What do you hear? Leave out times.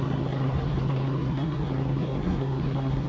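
2003 Suzuki Intruder 1400's V-twin engine through a Vance & Hines Classic exhaust, running at a steady pace while the motorcycle cruises, with no revving up or down.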